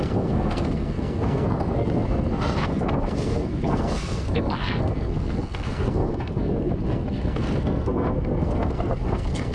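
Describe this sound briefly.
Berria Mako full-suspension mountain bike descending a rocky dirt singletrack: tyres rolling over stones and the bike rattling and knocking over the rocks, under heavy wind noise on the microphone.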